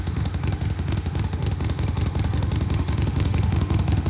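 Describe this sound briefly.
Harley-Davidson Sportster 1200's air-cooled V-twin running at a steady idle through a Vance & Hines aftermarket exhaust, with an even pulsing beat.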